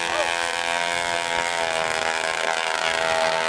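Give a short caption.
25cc two-stroke gas engine of a radio-controlled model boat running at speed, a steady high buzzing drone.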